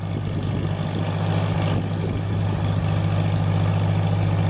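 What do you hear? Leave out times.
1951 Farmall H tractor's four-cylinder gasoline engine running steadily at low speed.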